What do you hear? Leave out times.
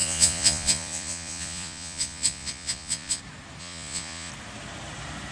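Quick ringing metal-on-metal hammer taps on a steel pipe set against a brake wheel cylinder, driving out a seized, swollen piston seal kit. First comes a fast run of about eight taps.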